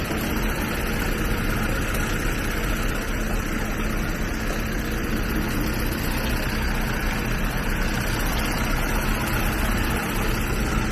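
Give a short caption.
Steady engine rumble from idling fire engines and passing traffic, with the hiss of tyres on a wet road.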